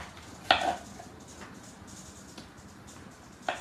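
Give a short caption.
Kitchen knife chopping English cucumber on a wooden cutting board.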